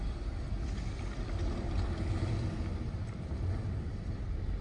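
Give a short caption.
Loud, deep, steady rumble from a film soundtrack's spacecraft engines, played over a huge venue's sound system.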